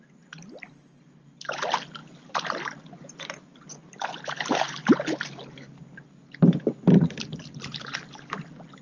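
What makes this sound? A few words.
fish splashing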